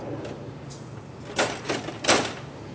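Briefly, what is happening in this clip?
Kitchen utensils clinking and scraping against pots and a glass mixing bowl in a handful of separate clatters.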